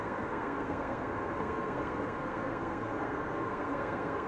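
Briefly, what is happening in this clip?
Interior running sound of an Odakyu 9000 series electric train at speed between stations: a steady rumble of wheels on rail, with steady whining tones from the running gear on top.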